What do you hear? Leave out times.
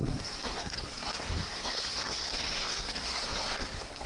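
Water lapping and splashing around a small paddle craft on choppy bay water.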